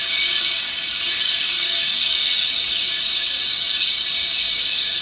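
Compressed air hissing steadily through an air chuck into a small ATV tire's valve stem while airing it up to seat the bead on the rim.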